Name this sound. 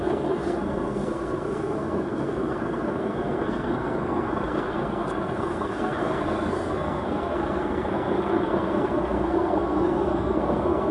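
tugboat engine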